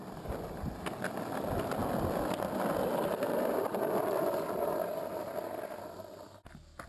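Skateboard wheels rolling down a concrete driveway: a gritty rumble with occasional clicks that grows louder to a peak midway, then stops abruptly about six seconds in.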